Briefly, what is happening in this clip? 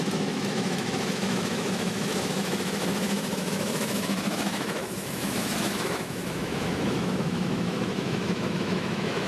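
German class 01 steam locomotives working hard as they pull a special passenger train away from a station, two at the head and a third pushing at the rear: steam exhaust and the rumble of the coaches rolling by. Loud and steady.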